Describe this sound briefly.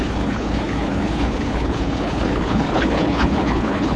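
Steady low drone of a lorry engine heard from inside the back of the vehicle as it drives along a road, with a faint whine slowly rising in pitch.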